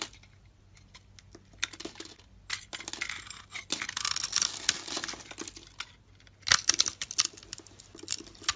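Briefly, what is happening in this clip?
A craft knife cutting into a bar of soap, with a few sharp clicks.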